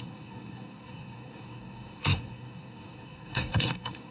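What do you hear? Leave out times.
Typing on a computer keyboard: a run of light key taps.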